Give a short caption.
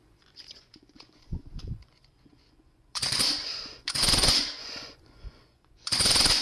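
Black toy submachine gun fired in rapid bursts.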